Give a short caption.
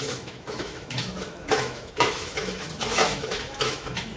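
A spoon scraping and clinking against a plate and a steel mixer-grinder jar as fried dried red chillies are pushed into the jar for grinding: an irregular run of sharp metallic clinks and scrapes.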